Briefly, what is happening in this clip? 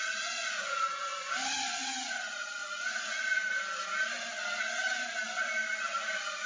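Small FPV quadcopter's motors and propellers whining, the pitch rising and falling with the throttle.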